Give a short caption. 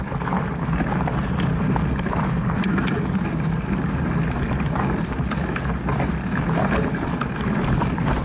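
Mountain bike ridden fast over a rocky dirt trail, picked up by a camera mounted on the bike or rider: a steady rumble of wind and vibration, with frequent sharp clicks and knocks as the bike rattles over rocks and roots.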